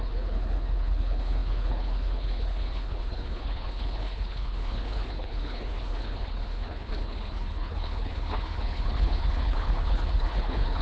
Guangfu Station, Guangfu Township - Refurbishment of the station
Traffic Sound, The station is being renovated